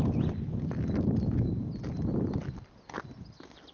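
Footsteps of a person walking on wet ground while holding the camera, under a heavy low rumble of handling or wind on the microphone that drops away about three seconds in. A few short high chirps come near the end.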